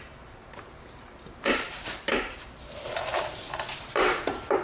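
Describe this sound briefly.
Irregular metal knocks, clunks and scrapes of a car's driveshaft being worked free of its carrier bearing mount and lowered by hand.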